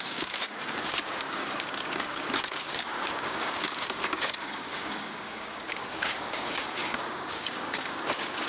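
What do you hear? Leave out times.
Cardboard packaging being handled: rustling, scraping and sharp knocks as an RC truck is lifted out of its box and the cardboard packing inserts are pulled off its sides.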